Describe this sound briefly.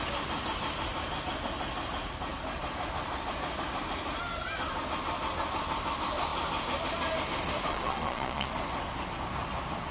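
Steady shop ambience: a low rumble and hiss with faint voices in the background.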